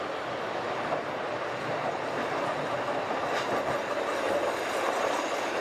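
Sapporo 3300-type streetcar running along street track and passing close by. Its wheels and motors make a steady rumble that grows louder in the second half, with a sharp click about three and a half seconds in.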